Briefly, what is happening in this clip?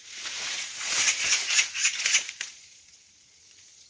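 Magpies giving their harsh, rattling chatter.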